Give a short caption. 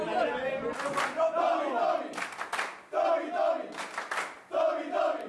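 A group of football players chanting and shouting together in rhythm in a celebration huddle.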